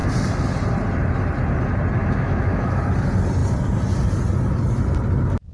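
Wind buffeting the microphone in an open field: a steady low rumble with hiss above it, cutting off abruptly near the end.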